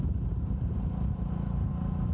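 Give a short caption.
Steady low rumble of a moving road vehicle, engine and road noise from riding along a road.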